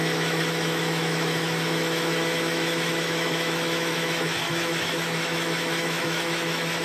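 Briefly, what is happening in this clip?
Countertop blender motor running steadily at one speed, pureeing tomatoes, ginger and garlic into a smooth paste.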